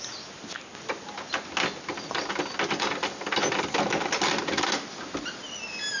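Key rattling and clicking in an old door lock, with a run of sharp metal clicks as it is worked and turned. Near the end the door swings open with a falling hinge creak.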